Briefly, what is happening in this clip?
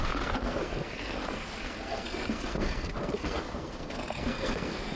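Mountain bike ridden over a rough dirt trail: tyres on the ground, with irregular clattering and knocks from the bike throughout.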